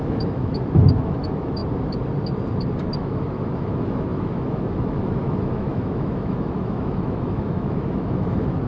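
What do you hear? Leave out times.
Steady tyre and wind noise inside the cabin of a Renault Zoe electric car cruising at highway speed.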